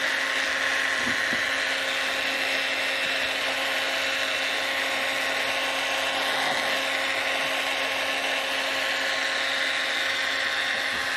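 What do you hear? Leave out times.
Handheld electric rotary tool running at high speed with a steady whine, its bit grinding old araldite epoxy off the brass Boulle inlay.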